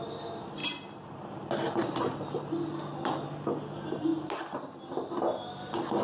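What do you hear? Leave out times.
A metal ladle stirring thick gravy in an aluminium pot, knocking and scraping against the pot's sides in irregular clinks. A low steady hum runs underneath.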